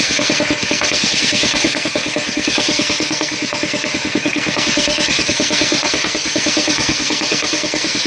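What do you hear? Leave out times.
Engine-driven table circular saw running steadily, its large blade ripping coconut trunk into boards. Each cut lays a high hiss over the steady engine note, in two longer stretches and a few shorter ones.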